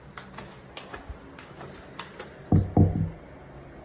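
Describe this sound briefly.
A run of light, quick clicks.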